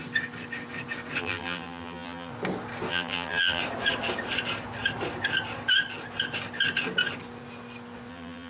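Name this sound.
sharpening stone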